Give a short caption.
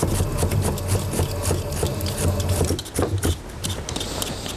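Cleaver chopping fish-mint (zhe'ergen) roots into short pieces on a round wooden chopping board: quick repeated knocks of the blade on the wood, over a steady low hum.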